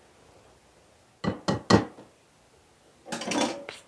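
A hand tapping a wire mesh sieve three times in quick succession to shake flour through, then a longer rattling clatter of the sieve near the end.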